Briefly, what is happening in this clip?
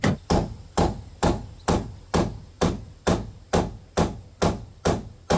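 Hammer driving nails through corrugated roofing sheets into a wooden frame.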